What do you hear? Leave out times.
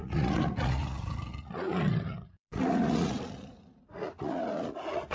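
Big cats roaring and growling loudly, in overlapping roars.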